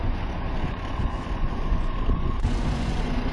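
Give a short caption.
Bobcat T650 compact track loader's diesel engine running under load while its front-mounted brush cutter mows grass and weeds.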